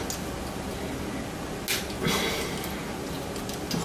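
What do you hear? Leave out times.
Scattered small clicks and taps, about ten of them at irregular intervals, from plastic model-kit parts and hobby tools being handled on a table during cutting and gluing.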